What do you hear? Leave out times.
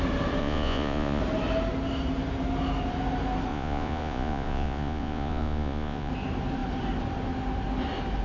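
Metro train heard from inside the car.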